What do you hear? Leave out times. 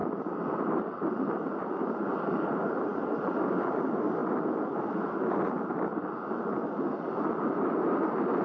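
Airplane engines running steadily and loudly.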